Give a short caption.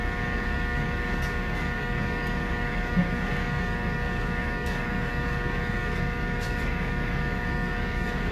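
Steady electric hum with a whine of several constant tones, like a motor running without a break.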